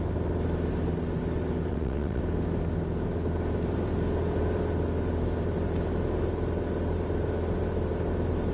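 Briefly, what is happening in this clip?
Grumman Tiger's four-cylinder Lycoming O-360 engine and propeller, heard from inside the cockpit, droning steadily at constant power in flight.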